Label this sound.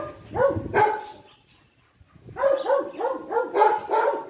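dog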